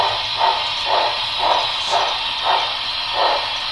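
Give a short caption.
HO scale model steam locomotive's sound system chuffing through its small speaker over a steady steam hiss.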